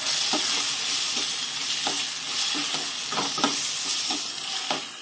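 Onion-tomato masala with ground spices sizzling steadily in a steel kadai while a metal ladle stirs it, scraping and knocking against the pan about once or twice a second.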